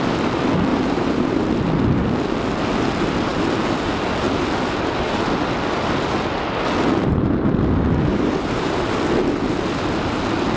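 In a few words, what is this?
wind noise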